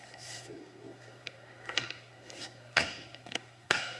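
Trading cards being slid off a stack and set down on a table by hand: about four short swishes and light taps, a second or so apart.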